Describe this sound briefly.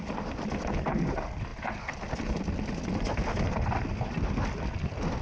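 Mountain bike rattling down a rough dirt trail over exposed roots and rocks: a steady rumble of tyres and wind on the rider-mounted camera's microphone, broken by frequent sharp knocks and clatters from the bike.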